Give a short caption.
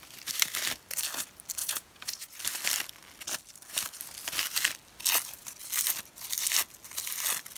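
Dry twigs being snapped and torn off trees and gathered for fire kindling.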